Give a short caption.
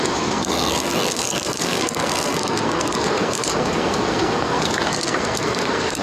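River water rushing steadily over a rocky riffle, with a few brief higher splashes and trickles now and then.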